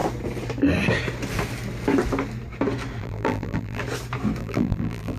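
Packaging being handled and opened by hand: irregular rustles, taps and clicks.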